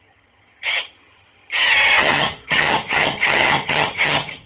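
Mensela ID-L2 brushless cordless impact driver driving a 2-inch screw into wood on its medium speed. A short blip comes just under a second in; then from about halfway the motor spins up and the impact mechanism hammers in a string of short bursts, about three a second, as the screw meets resistance and the impacts engage.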